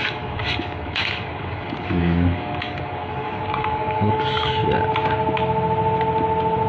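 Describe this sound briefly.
Light clicks and knocks of plastic and metal parts being handled as an electric fan motor is taken apart by hand.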